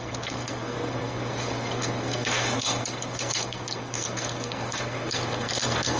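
Transformers Alternators Ricochet toy figure being turned and folded by hand: irregular sharp clicks and snaps of its plastic parts and joints, few at first and coming more often after about two and a half seconds.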